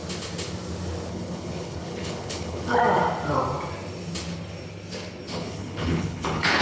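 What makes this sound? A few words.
lift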